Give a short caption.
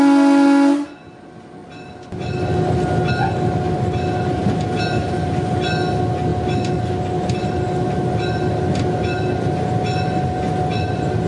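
EMD GP9 locomotive's air horn sounded from inside the cab in the grade-crossing pattern: two long blasts, one short, one long.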